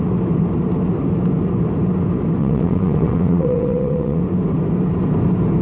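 Jet airliner cabin noise in cruise flight: a loud, steady low rumble with a constant hum. A short steady tone sounds for under a second about three and a half seconds in.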